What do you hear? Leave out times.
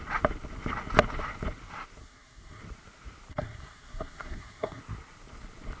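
Mountain bike riding down a rough dirt trail, heard from a camera on the bike or rider: irregular clattering and knocking of the bike over roots and bumps over a low rumble of tyres and wind.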